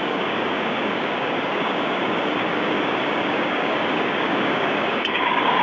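Steady hiss of static on an open radio voice channel, limited to a narrow telephone-like band. About four and a half seconds in, a click is followed by a short buzzing tone of rapid beeps.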